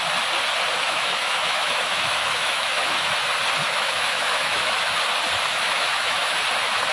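White water rushing down a rocky cascade close by, a steady hiss-like rush with little low rumble.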